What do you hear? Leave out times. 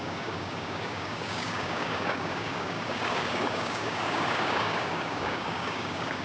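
A small motor boat's engine droning as it runs past, over the splashing of its bow wave and the choppy sea.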